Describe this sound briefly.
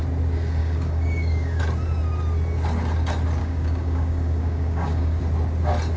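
Backhoe loader's diesel engine running steadily with a deep, even drone. A few sharp knocks come through over it.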